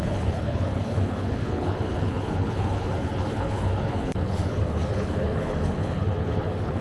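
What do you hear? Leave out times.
Loud, steady low mechanical drone of bakery machinery.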